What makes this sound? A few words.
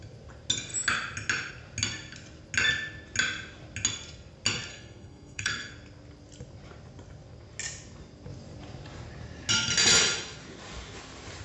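cutlery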